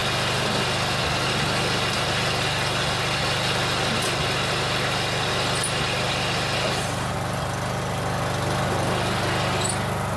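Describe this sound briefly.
Kohler 16.5 OHV small engine on a stripped-down riding mower running steadily just after starting.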